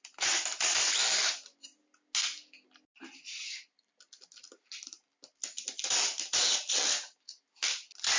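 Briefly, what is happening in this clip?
Small metallic clicks and taps from a screwdriver and loose parts on the open aluminium housing of an old electric drill.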